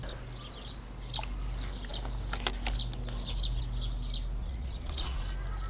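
Small birds chirping, with many short high calls throughout, over a low steady hum and a few faint clicks.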